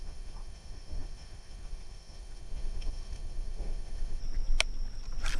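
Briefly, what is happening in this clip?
Sounds aboard a fishing paddleboard on the water: a low rumble and a steady high-pitched whine.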